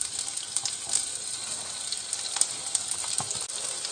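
Wild asparagus sizzling gently in a little olive oil in a frying pan over low heat: a steady high crackle with fine pops.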